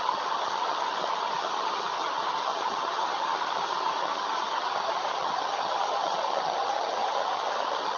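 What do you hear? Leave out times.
Womb sound: a steady, even whooshing hiss with no heartbeat or other beat.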